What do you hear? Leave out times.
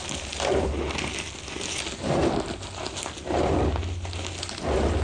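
Hands squeezing and crushing soft, crumbly reformed gym chalk.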